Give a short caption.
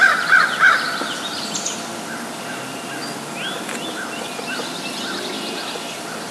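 Outdoor birdsong: assorted short chirps and calls from several birds.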